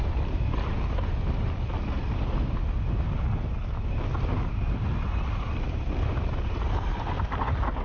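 Wind buffeting the microphone of a mountain bike ride, over the steady rumble of tyres on dirt and rock, with a stretch of rattling clatter near the end.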